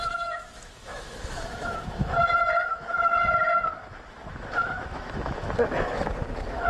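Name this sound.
bike brake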